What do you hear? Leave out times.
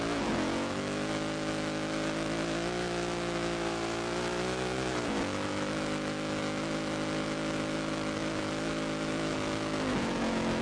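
Off-road racing dirt bike engine heard from the rider's helmet camera. It revs up and drops back again and again.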